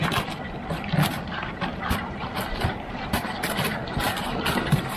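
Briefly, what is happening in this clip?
Plastic stretch wrap and a plastic bag crinkling and tearing by hand as a cardboard parcel is unwrapped, in quick irregular crackles.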